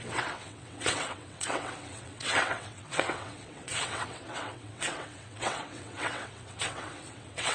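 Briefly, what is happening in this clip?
A hand rubbing and tossing a dry, crumbly mix of flour, semolina and ghee in a plastic bowl.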